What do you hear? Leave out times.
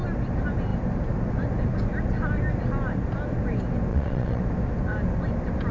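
Steady road and engine rumble inside a car cruising at highway speed, with faint voice-like sounds in the background.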